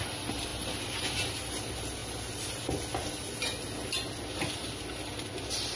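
Metal spatula tapping and scraping against a hot griddle as slices of toast are turned over, a few scattered light clicks over a faint steady background.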